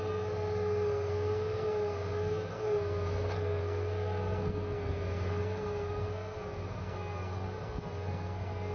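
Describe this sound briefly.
Cat 239D compact track loader's diesel engine running steadily under load as it pushes a SharpGrade grading box through sand. A constant high whine rides over the engine drone, with a few light clanks.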